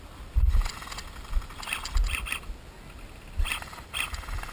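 Footsteps crunching on a gravel dirt track, about two steps a second, with low dull thumps from the body-worn camera jolting; the loudest thump comes about half a second in.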